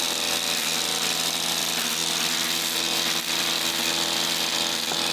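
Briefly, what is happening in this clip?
Stihl KM130 combi-engine, a small 4-MIX petrol engine, running at steady full speed with a string-trimmer head. Its twisted Tornado alucut line whirs as it cuts grass along a paving-slab edge, with a few short clicks along the way.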